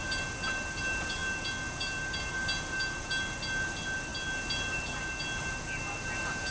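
Railroad grade-crossing warning bell ringing faintly at about three strikes a second, heard from inside a stopped car, then stopping near the end. Under it is a low, steady rumble.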